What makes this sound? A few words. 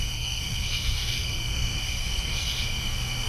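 insects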